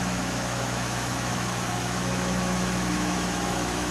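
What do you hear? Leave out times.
Engine of a Marine Travelift boat hoist running steadily, a constant mechanical drone with a fixed pitch.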